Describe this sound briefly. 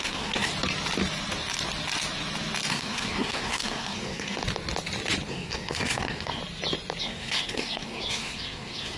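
Kitchen handling noises.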